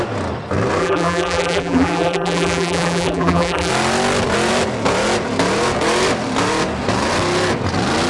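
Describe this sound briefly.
Burnout car's engine revving hard, its pitch rising and falling over and over, over the steady hiss of its tyres spinning in a burnout.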